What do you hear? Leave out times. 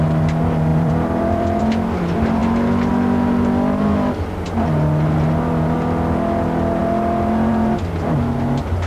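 Opel Ascona A rally car's four-cylinder engine, heard from inside the cabin, pulling hard under full throttle and rising in pitch.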